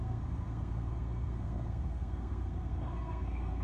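Running noise inside a Meitetsu limited express train car: a steady low rumble of wheels and traction gear on the rails, shifting slightly about halfway through.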